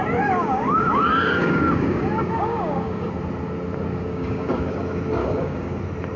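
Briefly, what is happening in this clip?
Shrieks and yells from riders on a thrill ride, in two clusters.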